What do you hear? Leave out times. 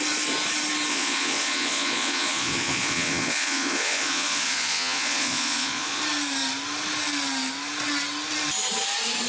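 Angle grinder fitted with a sanding disc, running and sanding across wooden planks: a steady motor whine over the hiss of abrasive on wood.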